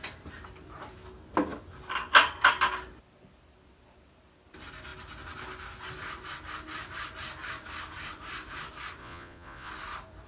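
A short clatter of knocks about one and a half seconds in, then steady scraping and rubbing as grout is worked by hand across the tiles of a mosaic.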